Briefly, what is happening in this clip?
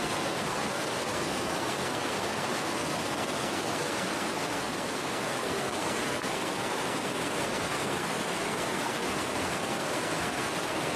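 Stream water swirling and pouring down into a funnel-shaped whirlpool pit dug in a shallow stream bed, a steady rushing sound.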